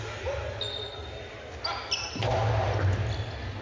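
A hard jai-alai ball (pelota) bounced on the court floor: one sharp knock a little past halfway that rings on in the large hall for close to a second.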